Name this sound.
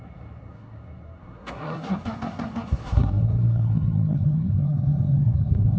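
car engine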